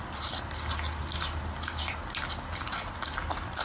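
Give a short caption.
A Samoyed chewing a mouthful of apple.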